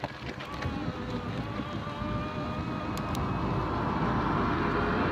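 Electric bicycle motor whining under assist, the whine edging up in pitch and growing louder as the bike picks up speed, over wind and tyre noise.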